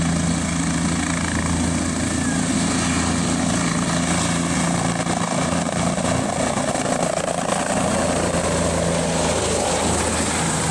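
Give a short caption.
Turbine helicopter running at takeoff power, a steady engine whine that grows gradually louder.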